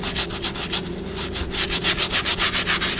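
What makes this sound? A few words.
brush scrubbing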